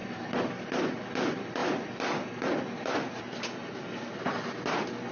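Baking tray of freshly piped macaron shells banged down on a work counter, about seven sharp raps at a steady pace of roughly two a second, then two more near the end. Rapping the tray like this knocks the air bubbles out of the piped batter.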